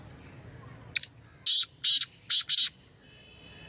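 Black francolin (kala teetar) calling close by: one loud phrase of five short, high-pitched notes about a second in. A single note is followed after a pause by four more in quick succession.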